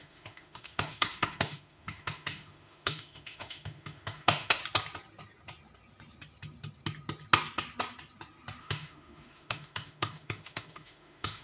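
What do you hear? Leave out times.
Fingers patting and pressing an oiled, coiled malwi dough round flat against a granite countertop: irregular runs of quick, small, sticky taps, with short pauses between them.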